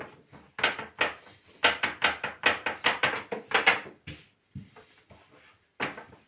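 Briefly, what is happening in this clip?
Long, thin wooden rolling pin rolling dough out on a countertop.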